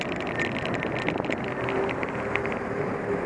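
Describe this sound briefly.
Wind rushing over the microphone of a bicycle-mounted camera while riding, with road noise and frequent small clicks and rattles.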